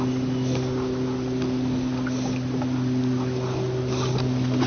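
A boat engine running steadily, a low even hum, with faint brief rustles now and then.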